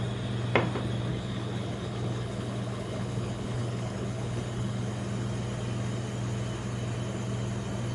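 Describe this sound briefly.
Steady low hum of a rolled-ice-cream cold-plate machine's refrigeration unit.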